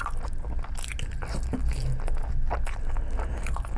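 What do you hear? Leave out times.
A person eating with many short, crunchy mouth clicks: biting into and chewing roasted chicken drumsticks and raw onion.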